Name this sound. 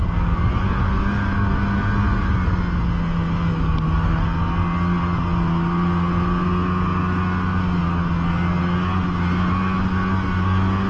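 snowmobile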